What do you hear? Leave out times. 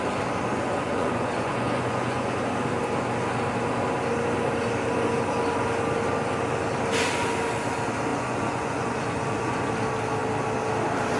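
City bus driving along, heard from inside the cabin: steady engine and road noise with a constant whine.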